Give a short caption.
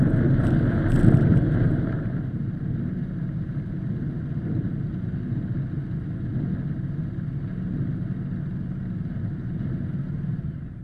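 Light sport aircraft's piston engine and propeller running as it taxis.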